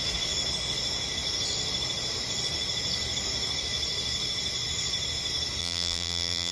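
Steady night chorus of crickets, a constant high trilling, over faint low background noise.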